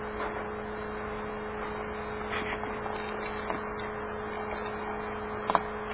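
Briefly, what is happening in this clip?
Steady electrical hum with a low background hiss, broken by a few faint clicks.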